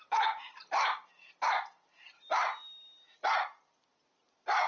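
A dog barking: six sharp barks about a second apart, with a longer pause before the last one.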